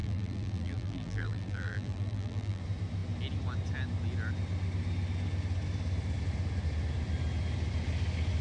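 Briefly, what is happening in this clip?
Diesel-electric freight locomotives approaching and passing, a heavy steady low engine drone that grows louder as the lead units draw near.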